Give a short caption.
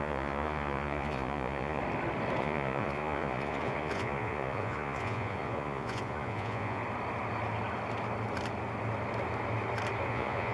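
Avro Lancaster's four Rolls-Royce Merlin V12 engines running at low taxiing power, a steady deep drone.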